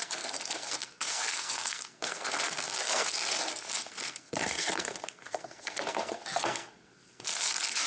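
Cardboard box and clear plastic bags of Lego pieces being handled: continuous crinkling and rustling with short pauses, the longest about six and a half seconds in.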